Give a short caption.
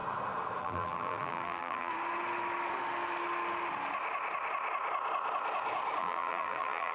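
Dubbed steam locomotive sound: the running noise of a passing steam train.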